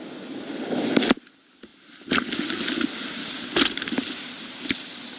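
Rushing whitewater heard from the kayak, with several sharp knocks and splashes as the kayak and paddle hit the rapid. The sound cuts out completely for about a second after the first loud knock, then the water noise returns.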